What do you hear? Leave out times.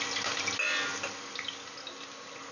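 Potato pieces sizzling and crackling as they are dropped into hot mustard oil in a metal pressure-cooker pan.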